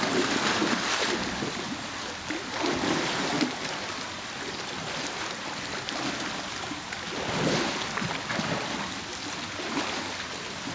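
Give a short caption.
Pool water splashing and churning as two polar bear cubs wrestle in it.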